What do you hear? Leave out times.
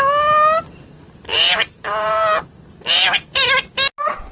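Rose-ringed parakeet (Indian ringneck) calling.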